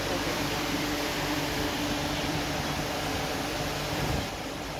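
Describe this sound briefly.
MTR Island Line Q-Train standing at a platform, its onboard equipment humming in several steady tones.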